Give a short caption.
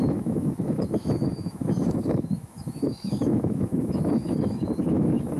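Wind buffeting the microphone.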